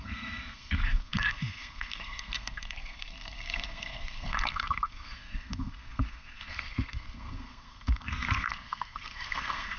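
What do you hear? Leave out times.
Water splashing and sloshing around a camera held at the waterline, dipping in and out of the surface, as a scuba diver swims on the surface. It comes as irregular splashes and clicks.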